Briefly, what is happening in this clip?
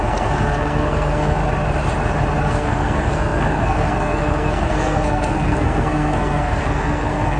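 Massey Ferguson MF 385 tractor's 85 hp four-cylinder diesel engine running steadily under load while pulling an offset disc harrow through the soil.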